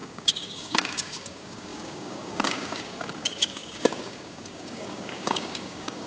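Tennis rally on a hard court: rackets striking the ball back and forth, with ball bounces, making a series of sharp pops roughly a second to a second and a half apart.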